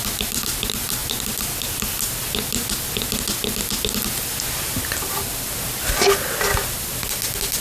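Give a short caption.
Long fingernails tapping and scratching rapidly on a clear plastic snorkel tube, in fast flurries of sharp clicks with slower single taps and scrapes between.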